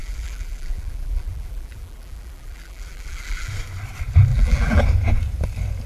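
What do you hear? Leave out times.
Low rumble of wind and handling noise on a GoPro camera's microphone as it moves with a climber.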